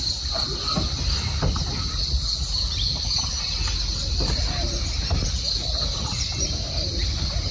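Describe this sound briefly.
Forest insects, crickets or cicadas, droning steadily at a high pitch, over a low rumble of wind and a few faint knocks.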